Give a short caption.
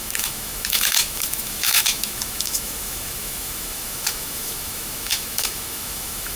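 Rubik's Color Block puzzle cube (a 3x3 with mirror-cube shapes) being turned by hand: scattered plastic clicks in short irregular bursts with pauses between, from a cube that turns stiffly.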